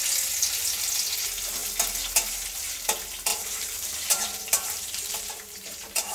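Soaked and drained gobindobhog rice sizzling in hot white cooking oil in a metal kadai, the sizzle loudest at first and easing off. A metal spatula stirs it, knocking and scraping against the pan in sharp clicks every half second or so.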